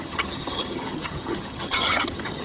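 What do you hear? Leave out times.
A fork ticking and scraping against a frying pan while stirring scrambled eggs.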